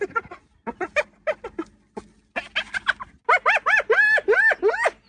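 Spotted hyena giggling: several bouts of rapid, high, short notes, the later ones longer and arching up and down in pitch, about five a second.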